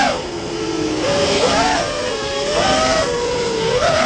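Brushless motors and three-blade props of a 5-inch FPV racing quadcopter, heard from the onboard camera, whining with a pitch that rises and falls in about four swells as the throttle is worked.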